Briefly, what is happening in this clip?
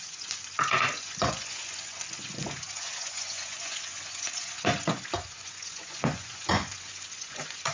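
Garlic frying in oil in a nonstick pan with a soft, steady sizzle.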